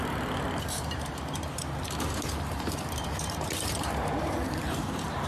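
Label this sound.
BMX bike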